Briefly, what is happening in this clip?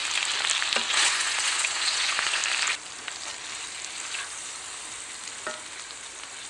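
Pork loin and potato chunks frying in a hot cast iron pan.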